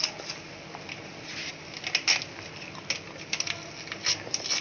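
A wire whisk stirring a boiling cocoa-and-sugar syrup in a small saucepan: faint, irregular clicks and scrapes of the whisk against the pan, coming in small clusters.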